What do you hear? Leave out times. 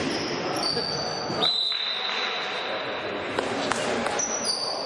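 Basketball game sounds in a gym: the ball bouncing on the court with sharp knocks, high squeaks, and players' voices in the hall.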